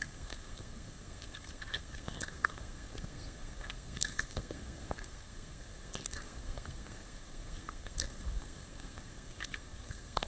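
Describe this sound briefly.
Close-miked wet mouth sounds of a hard lollipop being sucked and licked, picked up by a mini microphone at the lips: irregular sharp clicks and smacks as the candy moves against lips and teeth.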